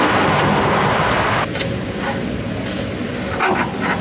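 Used engine oil pouring from the oil-pan drain hole into a metal drain pan, a steady splashing hiss that drops off about one and a half seconds in. A single sharp click comes near the end as the oil filter is handled.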